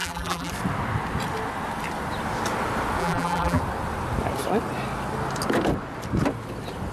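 Rustling handheld movement noise as someone climbs out of a car's front seat and goes to its rear door, with a few clicks and knocks, the loudest near the end as the rear door is opened.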